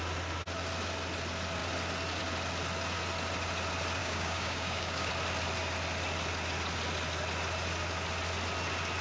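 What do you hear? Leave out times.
Albach Diamant wood chipper with an 850 HP engine, running under load while it chips wood and blows the chips out of its discharge spout: a loud, steady low drone with a thin high whine.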